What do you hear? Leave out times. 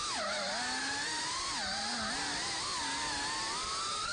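FPV quadcopter's brushless motors whining loudly, the pitch rising and falling as the throttle changes.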